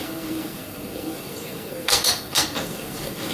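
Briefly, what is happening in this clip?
Kenmore Ultra Stitch 12 sewing machine zigzag-stitching through thick layered fabric. It runs in stretches.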